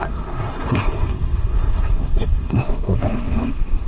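Steady low rumble of wind and open water on the microphone, broken by a few sharp knocks near the start, about a second in and near the three-second mark. A short faint voice follows near the end.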